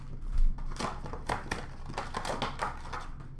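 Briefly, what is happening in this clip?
Plastic wrapping torn and crinkled as a sealed box of hockey trading cards and its packs are ripped open.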